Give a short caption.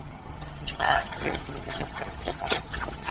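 Close-up wet mouth sounds of eating sheep's head meat: chewing, lip-smacking and sucking, in a string of irregular smacks and clicks.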